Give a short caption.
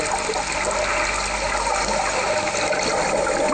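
Scuba diver breathing through a regulator underwater.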